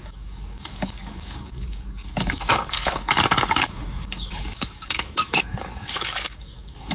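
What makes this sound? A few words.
aluminium foil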